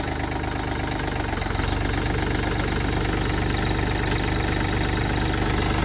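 Mahindra Oja 2127 compact tractor's three-cylinder diesel engine running, getting steadily louder.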